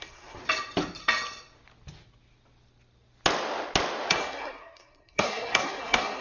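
Shot-timer start beep, some brief handling clatter, then six pistol shots from an STI Trojan fired in two quick strings of three, each shot ringing briefly in the indoor range.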